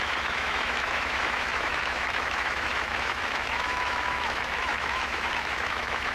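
Audience applauding, a dense steady clatter of many hands clapping that eases off slightly toward the end.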